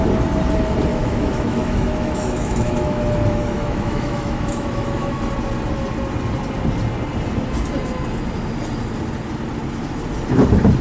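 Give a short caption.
Running sound of a Seoul Metro 4000-series electric train with Mitsubishi GTO VVVF inverters: the train slows, its inverter tone sliding steadily down in pitch as the running noise of wheels on rail fades.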